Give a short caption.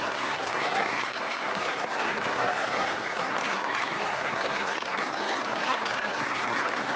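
Audience applause that breaks out suddenly and keeps up at a steady level.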